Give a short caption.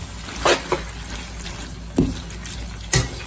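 Metal fork and spoon clinking against a frying pan while tossing spaghetti and meatballs: about half a dozen short sharp clinks, spaced irregularly.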